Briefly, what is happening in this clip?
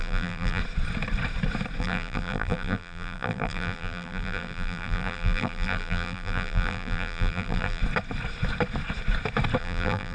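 Handling noise from a GoPro camera strapped to a walking poodle's back: a continuous low rumble with many small knocks and rubs as the camera jostles.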